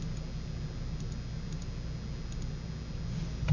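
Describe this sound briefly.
Computer keyboard keystrokes during drafting work.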